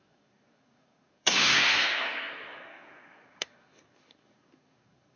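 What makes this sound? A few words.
rifle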